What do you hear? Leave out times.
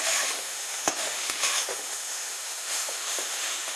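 Spatula stirring okra and potato pieces in a frying pan (kadai), with irregular scrapes and knocks against the pan over a steady sizzle of frying.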